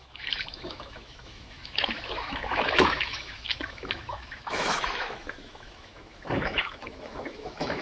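Canoe paddle strokes in calm creek water: paddle blades dipping, pulling and splashing in uneven surges every second or two, with water dribbling between them. There is one sharp knock a little before the middle.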